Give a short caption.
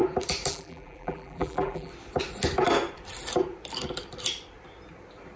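Metal screw cap being twisted off a glass sake bottle.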